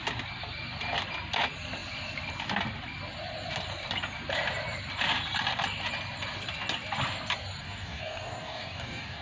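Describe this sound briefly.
Irregular knocks and taps from fish and net being handled over a plastic bucket in a wooden dugout canoe, as fish are picked out of a gill net.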